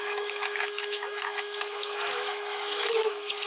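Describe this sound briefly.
Food preparation: cabbage being handled and cut with a kitchen knife on a wooden cutting board, soft rustles and small knocks over a steady hum.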